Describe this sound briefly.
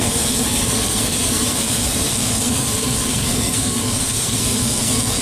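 Battered chicken deep-frying in a vat of hot oil.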